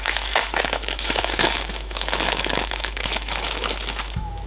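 Thin plastic packaging crinkling and crackling as hands work it off a small product box, a dense run of small crackles that thins out near the end.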